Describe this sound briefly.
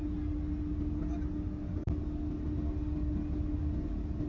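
A machine running steadily with a constant hum over a low rumble.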